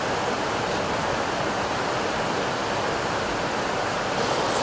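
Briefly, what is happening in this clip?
Steady rushing of flowing water, with a few faint clicks and short chirps over it.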